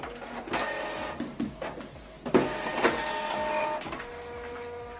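Canon Pixma all-in-one inkjet printer printing a page: its motors whine in steady tones, broken by sharp clicks and knocks as the paper feeds through and the print head moves. Near the end a single lower steady whine runs on as the page is fed out.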